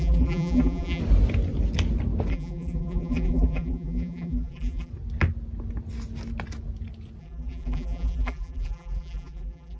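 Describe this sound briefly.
A Pomeranian gnawing and chewing a raw pork backbone: irregular crunches and clicks of teeth on bone.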